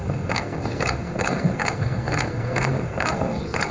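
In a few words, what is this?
camera shutter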